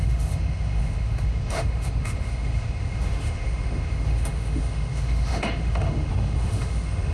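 A steady low rumble, with a few light knocks and clicks scattered through it.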